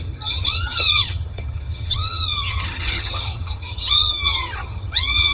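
Young kitten meowing repeatedly: four high-pitched mews, each rising then falling, spaced a second or so apart, the last one drawn out longer.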